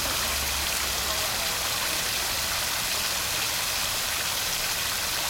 Rijeka, pl. Ivan Zajc, Fontana